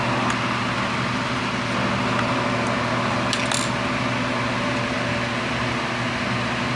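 Steady low mechanical hum in the room, with a couple of faint clicks from plastic toy pieces being handled about three seconds in.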